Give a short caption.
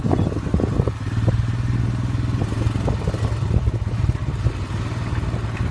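Royal Enfield Himalayan's single-cylinder engine running steadily at low speed as the motorcycle rides over a rough, rocky road.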